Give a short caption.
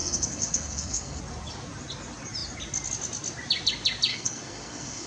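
Nightingale singing.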